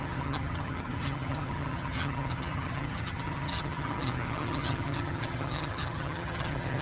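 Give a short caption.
A vehicle engine running steadily, heard from inside the cabin while it moves, with frequent light rattles.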